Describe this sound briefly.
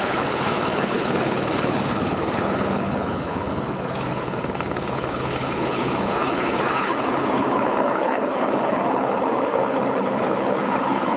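Light helicopter flying overhead.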